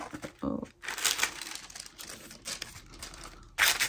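White wrapping paper rustling and crinkling as it is handled and unfolded inside a cardboard gift box, in irregular bursts with a louder burst near the end.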